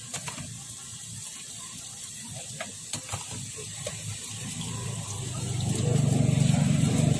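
Light clicks and taps of a metal skewer against a cast-iron takoyaki pan as the balls are turned. About five and a half seconds in, a low engine rumble swells up and becomes the loudest sound.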